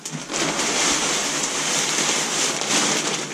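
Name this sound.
rooster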